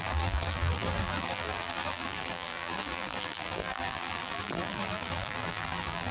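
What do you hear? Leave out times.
Steady rain falling on the street.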